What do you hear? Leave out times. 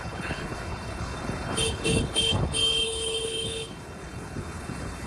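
Riding a two-wheeler through city traffic: steady engine and road noise, with vehicle horns honking several times.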